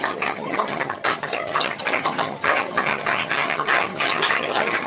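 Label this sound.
applause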